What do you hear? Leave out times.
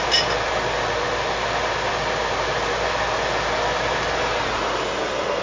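Steady whirring fan noise, with a few light clinks of kitchenware.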